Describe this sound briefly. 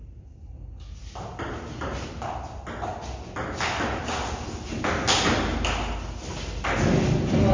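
Table tennis rallies: the ball clicking sharply off the paddles and the table in quick back-and-forth hits, with voices in the room between points.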